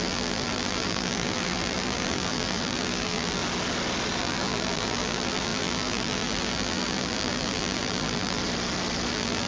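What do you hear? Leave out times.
Steady drone of a vintage warplane's piston engine heard from inside the cockpit in flight, an even hum mixed with rushing air and no change in pitch or loudness.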